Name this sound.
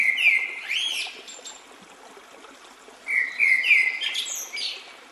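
bird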